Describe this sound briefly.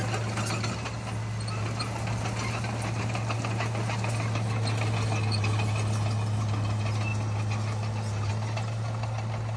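Heavy diesel engine of earthmoving machinery running steadily, a deep constant drone with a few brief dips in level.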